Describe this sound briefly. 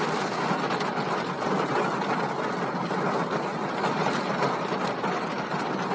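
Steady rushing noise of rain and a moving vehicle, heard from inside a car.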